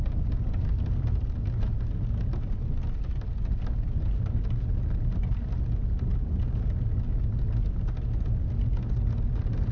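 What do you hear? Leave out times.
Steady low rumble of a car driving on a wet road, heard from inside the cabin, with raindrops ticking on the windshield.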